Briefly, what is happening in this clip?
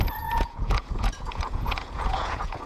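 A dog running hard on a dirt trail, heard from a camera on its back.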